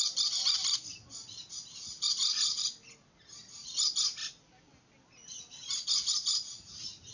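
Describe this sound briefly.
Red-collared lorikeet calling.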